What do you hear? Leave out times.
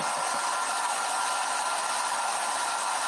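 A small electric blower running steadily, giving an even rush of air.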